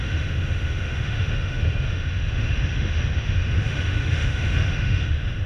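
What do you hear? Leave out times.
Airflow buffeting the microphone of a camera on a paraglider pilot in flight: a steady wind rumble with a hiss above it that slowly swells and eases, under a few faint steady high tones.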